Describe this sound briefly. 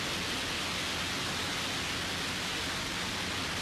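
Small plane in flight: a steady rush of wind with the even drone of its engine and propeller underneath, picked up by a camera mounted on the wing.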